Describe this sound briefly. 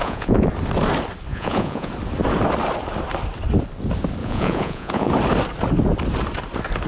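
Skis hissing through fresh powder snow, with wind rushing over the microphone.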